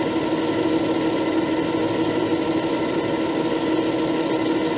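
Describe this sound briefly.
N scale model train running on its track: the small electric motor and the wheels over the rails make a steady hum and rattle.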